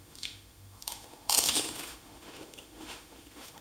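A crisp pani puri (golgappa) shell, filled with flavoured water, crunching loudly as it is bitten about one and a half seconds in, followed by softer close-up chewing.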